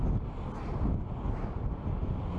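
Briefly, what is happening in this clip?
Steady road, tyre and engine noise of a vehicle driving at about 60 km/h, with a low drone underneath.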